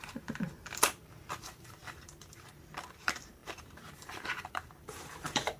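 Small cardboard cosmetics box being opened by hand and an eyeshadow primer tube slid out: faint scattered crinkles, taps and scrapes, with a sharper crackle about half a second in.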